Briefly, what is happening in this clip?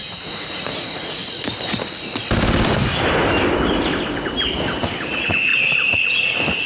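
A steady high-pitched insect-like drone over scattered sharp snaps and crackles, like twigs and leaf litter on a forest floor being knelt and moved on.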